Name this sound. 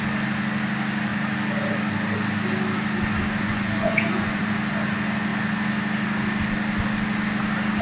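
mouse click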